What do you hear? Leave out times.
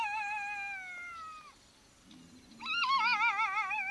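Black-backed jackal howling: two long, quavering wails.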